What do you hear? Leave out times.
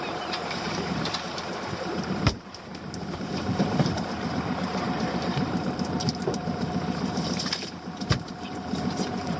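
Small boat's engine idling steadily, with scattered knocks and clatter of rope and gear being handled as a lobster pot is hauled aboard.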